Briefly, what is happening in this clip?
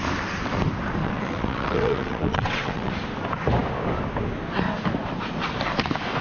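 Ice hockey play: skate blades scraping and carving on the ice, with many sharp clacks of sticks and puck and occasional thuds.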